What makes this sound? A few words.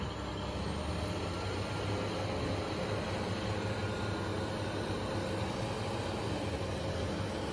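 heavy machinery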